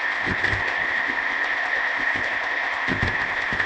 Ústí nad Labem, Česká republika - Pod vodou Milady
Hydrofon ze břehu zatopeného hnědouhelného lomu Chabařovice, dnes jezero Milada
Ústí nad Labem-město, Czech Republic, August 2016